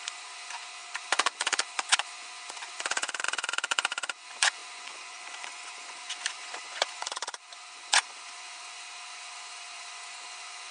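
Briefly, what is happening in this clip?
Hammer striking a chisel in short irregular knocks, chipping the remains of the old wooden handle out of the eye of a double-bit axe head clamped in a vise. A steady hum runs underneath.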